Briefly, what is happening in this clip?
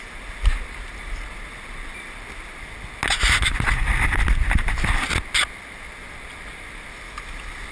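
Steady low wash of river water and wind.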